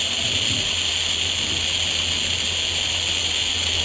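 Steady hiss from a 433 MHz superregenerative data receiver module, played through a small speaker by a one-transistor amplifier. This is the receiver's open noise with no carrier present to quiet it.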